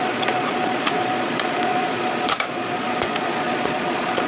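Scattered light clicks and taps of steel impact sockets and a cordless impact wrench being handled, with a sharp double click about two and a half seconds in.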